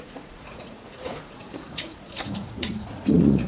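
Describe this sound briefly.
Close-up eating sounds: noodles slurped up in several short, noisy pulls, with chewing and wet mouth clicks and smacks in between.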